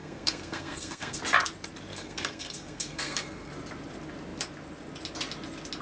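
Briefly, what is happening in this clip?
A conure's beak tapping and clicking against a clear acrylic and wood foraging toy as it picks food out. The clicks are short and irregular, scattered throughout, over a faint steady background hum.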